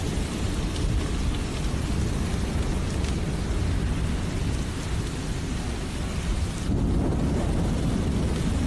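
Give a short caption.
Heavy rain mixed with hail pouring down onto a paved road, a loud, steady hiss.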